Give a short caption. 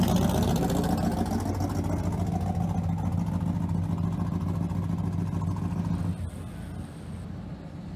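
Muscle-car V8 exhausts driving past one after another. The first engine climbs in pitch and loudness.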